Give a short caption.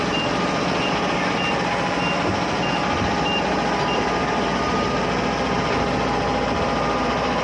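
Kubota DC-70 combine harvester's diesel engine running steadily while the machine is driven.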